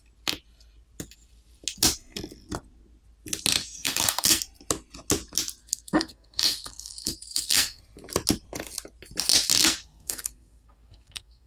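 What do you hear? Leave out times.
Black adhesive tape being peeled by hand off a phone's battery and flex cables: a scatter of small crackles and clicks.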